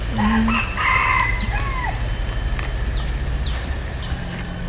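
A rooster crowing once, a call in several parts that falls away at the end, about half a second in. Short, high, falling chirps sound now and then behind it.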